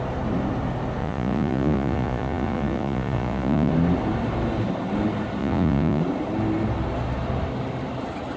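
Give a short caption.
Diesel engine of a 2000 Sterling truck running steadily while the Supervac hydro excavator's hydraulic boom is worked.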